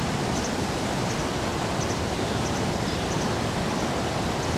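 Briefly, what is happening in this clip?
Steady rush of flowing river water.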